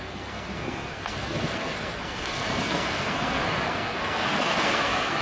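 Small sea waves washing onto a sandy beach, a soft steady wash that swells gradually louder toward the end.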